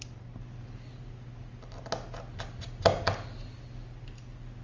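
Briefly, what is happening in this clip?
Small clicks and taps of fingers and a precision screwdriver working on the internal parts of an opened iPhone 6: a few faint ticks.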